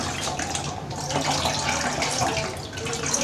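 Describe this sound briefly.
Liquid cleaner mixture trickling and splashing into a plastic bucket as a soaked straining cloth is squeezed by hand, coming in uneven surges with brief lulls.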